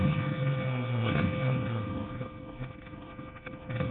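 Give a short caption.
Dirt bike engine running hard on the road, its pitch climbing and dropping back several times as it shifts up through the gears.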